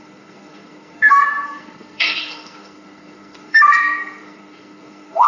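African grey parrots calling: two short two-toned whistles, a brief harsh squawk between them, and near the end a whistle that rises and then holds, over a faint steady hum.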